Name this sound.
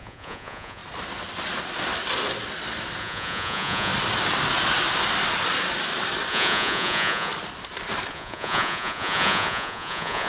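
rustling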